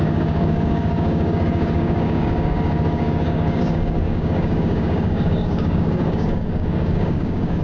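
Diesel railcar running under way, heard from inside the passenger cabin: a steady low engine drone with track noise, and a few faint rail clicks near the end.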